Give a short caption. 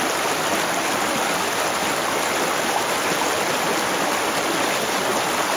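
Shallow mountain stream rushing over rocks and boulders, a steady, even rush of water.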